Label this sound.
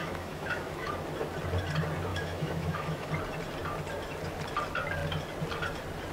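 chimes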